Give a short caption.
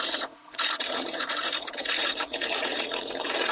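Graphite pencil shading on paper: a steady scratchy rubbing in back-and-forth strokes.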